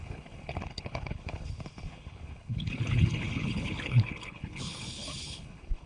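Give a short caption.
Scuba diver breathing through a regulator underwater.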